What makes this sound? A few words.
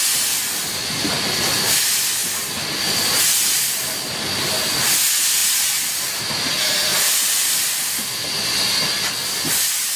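steam locomotive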